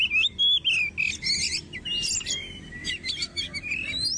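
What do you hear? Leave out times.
Oriental magpie-robin singing without a break: a fast, loud, varied stream of whistled slurs, trills and sharp chattering notes, the rapid "nembak" (firing) delivery that kacer keepers prize.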